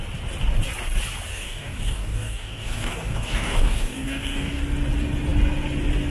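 Wind buffeting the camera's microphone, a rough steady rumble and hiss. From about halfway through, a faint steady engine hum runs under it until near the end.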